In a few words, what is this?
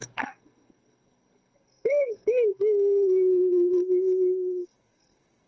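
human voice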